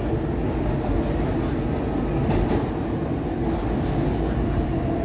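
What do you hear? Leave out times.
SEPTA Market-Frankford Line Adtranz M4 subway train running through the tunnel and into a station: a steady rumble of wheels and motors with a few sharp rail clicks.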